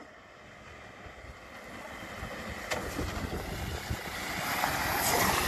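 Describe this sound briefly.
Mitsubishi Delica L400 van with a swapped-in Toyota 1UZ-FE VVT-i V8 driving up a gravel track and passing close by, exhaust fitted.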